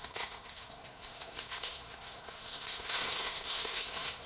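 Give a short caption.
Plastic packaging being crinkled and torn open by hand, in irregular bursts.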